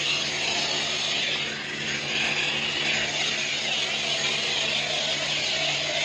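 High-pressure wash lance at a self-service car wash spraying soapy water onto a car's side and wheels: a steady hiss of spray over a constant low hum, easing slightly about one and a half seconds in.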